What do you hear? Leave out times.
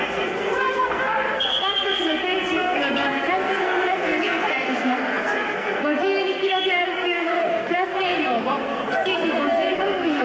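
Speech only: a man talking throughout, with no other sound standing out.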